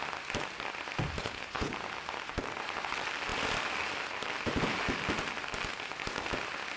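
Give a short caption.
Fireworks going off in a finale: a run of sharp bangs from bursting shells.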